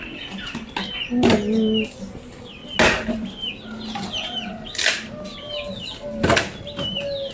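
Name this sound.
axe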